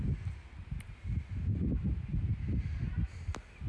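Wind buffeting a phone microphone in uneven low gusts, with a faint click about a second in and another a little past three seconds.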